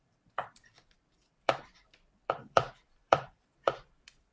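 A series of about seven short, sharp taps or knocks at uneven intervals.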